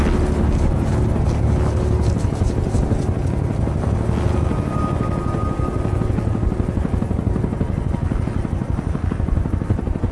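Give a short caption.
Helicopter rotors chopping in a fast, steady pulse over a low rumble.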